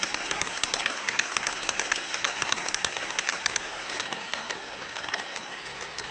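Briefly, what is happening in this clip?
HO-scale model train running over a truss bridge on Kato Unitrack: a dense, rapid clicking and rattling of the wheels on the track.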